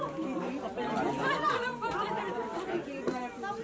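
Several people talking at once in overlapping chatter, with a thin high held tone in the background for a couple of seconds in the middle.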